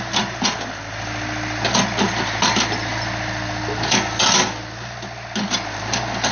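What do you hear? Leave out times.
Hitachi Zaxis 48U mini excavator's diesel engine running steadily under load while it digs, with a hydraulic hum that comes and goes as the boom and bucket move. Scattered clanks and knocks from the bucket and arm working the soil.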